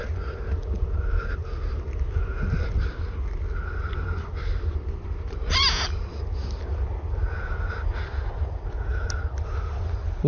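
Gloved hands scraping and pulling at loose soil inside a field-rat burrow, over a steady low rumble of wind on the microphone. About six seconds in, a single short, high-pitched call.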